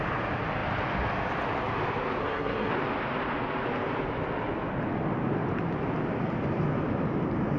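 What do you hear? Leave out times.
Jet roar from the Red Arrows' formation of BAE Hawk trainers, their Adour turbofans passing overhead.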